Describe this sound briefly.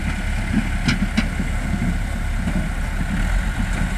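Tractor engines running steadily.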